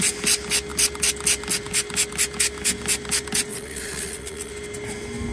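Quick, even rubbing strokes, about four a second for close to four seconds, as a cow's hoof is scrubbed clean with a hand-held scrubber and wash.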